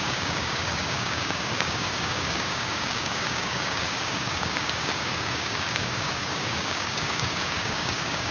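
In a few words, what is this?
rain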